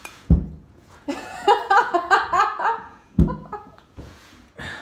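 A young woman laughing for about two seconds, with a dull thump just before the laugh and another just after it.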